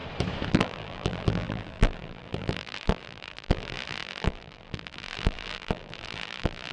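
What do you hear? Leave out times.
Fireworks display.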